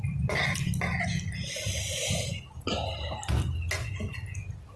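Metal spoon clinking and scraping against a ceramic soup bowl a few times while soup and meatballs are scooped, with a short hiss about two seconds in. A steady low hum runs underneath and stops near the end.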